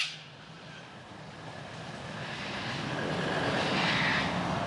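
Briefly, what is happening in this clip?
Sulphur-crested cockatoos screeching with harsh, raspy calls.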